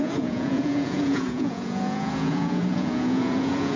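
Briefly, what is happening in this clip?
Turbocharged Audi quattro engines revving hard, the engine note climbing and falling again and again as the cars accelerate and shift, with abrupt cuts between cars.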